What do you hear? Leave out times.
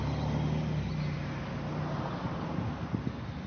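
Toyota Yaris hatchback's engine running as the car pulls away.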